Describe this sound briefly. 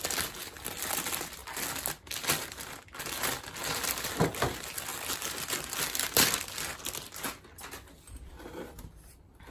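Clear plastic packaging crinkling and rustling as it is handled and pulled off a folded tripod stand.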